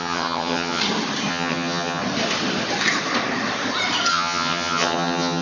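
Sounds of a youth ice hockey game inside an ice arena: skates scraping the ice, several sharp clacks of sticks and puck, and spectators' voices in the background.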